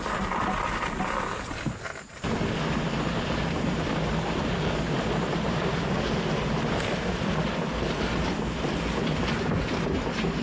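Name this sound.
wind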